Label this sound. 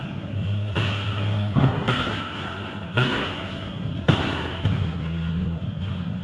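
martial arts strikes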